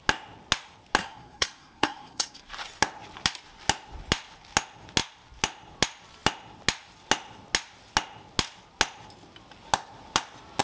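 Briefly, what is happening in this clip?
Hand hammer forging a red-hot machete blade on a cylindrical steel anvil.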